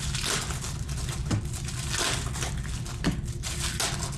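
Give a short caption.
Panini Prizm basketball card packs being ripped open one after another: foil wrappers crinkling.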